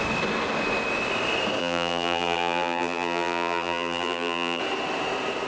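New York City subway train running through the station, its steel wheels grinding and squealing on the rails: a loud steady rumble with thin, wavering high-pitched squeals over it.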